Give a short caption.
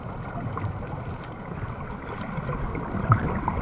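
Muffled underwater sound of scuba divers' exhaled bubbles gurgling.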